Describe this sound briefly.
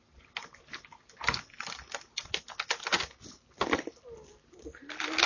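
A clear plastic clamshell food container being handled on a countertop.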